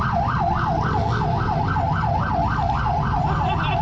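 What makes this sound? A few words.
siren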